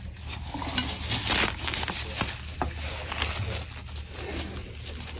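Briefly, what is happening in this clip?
Hands handling a towel and a water bottle with paper tags: soft rustling and crinkling.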